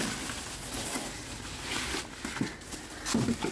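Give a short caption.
Handling noises from items being taken out of a scooter's plastic under-seat storage compartment: a few light knocks.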